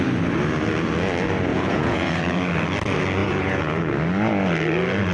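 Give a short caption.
Engines of 250-class motocross bikes racing on the track, revving up and down in pitch as riders work the throttle, with more than one bike heard at once.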